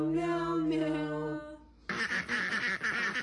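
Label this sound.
waterfowl flock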